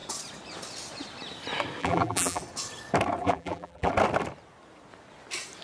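Camera handling noise: rustling and scraping with several knocks as the camera is picked up and moved, loudest in the middle and dying down shortly before the end.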